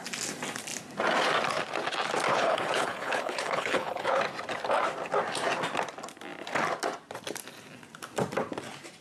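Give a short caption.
Clear plastic packaging and a cardboard insert tray crinkling and rustling as they are handled, in irregular bursts with a few sharp clicks.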